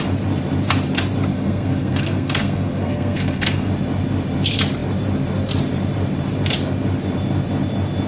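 Kitchen scissors snipping green okra (bhindi) into small rounds: about ten crisp snips, often in quick pairs, stopping about six and a half seconds in. A steady low hum runs underneath.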